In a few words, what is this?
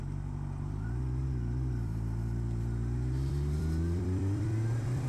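motorcycle engine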